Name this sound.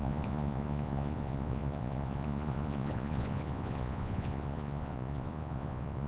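engine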